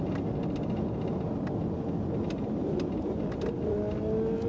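Road and wind rumble inside a Dodge Charger patrol car travelling at highway speed, with the engine note starting to rise as the car accelerates about three and a half seconds in.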